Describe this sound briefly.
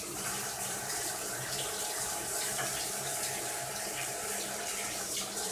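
CNC slant-bed lathe running with its coolant jet spraying over the chuck and turret: a steady hiss of coolant over the steady hum and whine of the machine.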